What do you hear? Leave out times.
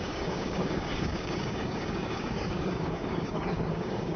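Airboat engine and propeller running steadily, with wind rushing over the microphone.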